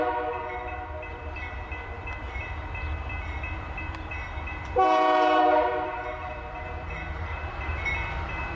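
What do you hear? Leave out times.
Union Pacific freight locomotive sounding its multi-note air horn for the grade crossing: five blasts.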